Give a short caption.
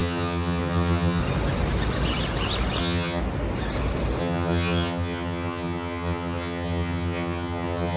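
Axial SCX24 micro RC crawler climbing a dirt and rock slope: its tyres scrape and crackle over dirt and stones in short scratchy bursts several times, over a steady low rumble.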